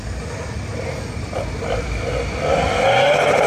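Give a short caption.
A car's engine and exhaust.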